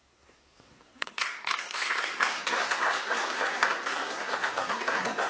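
Audience applauding, starting about a second in after a brief hush and fading just before the end.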